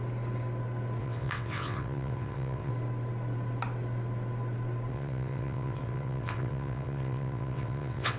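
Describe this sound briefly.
Chef's knife slicing raw pork tenderloin on a plastic cutting board: irregular taps and clicks of the blade meeting the board.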